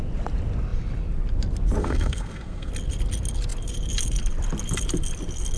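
Fishing reel clicking in quick runs of metallic ticks from about two and a half seconds in, while a hooked catfish pulls against the bent rod, over a steady rumble of wind on the microphone. A short rush of noise about one and a half seconds in.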